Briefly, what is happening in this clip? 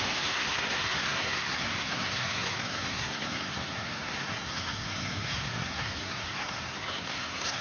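Heavy sudden downpour (a 'guerrilla' cloudburst) falling on a street, a dense steady hiss of rain.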